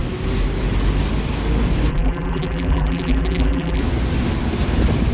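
Bus driving along, heard from inside the cabin: a steady, loud low rumble of engine and road noise, with a faint engine whine drifting in pitch.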